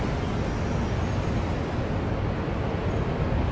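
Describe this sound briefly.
City street traffic.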